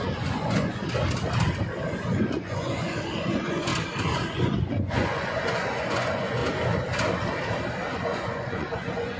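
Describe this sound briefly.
BharatBenz 1617R truck heard from inside its cab while driving on a highway: steady engine and road noise, with frequent short sharp clicks and rattles from the cab.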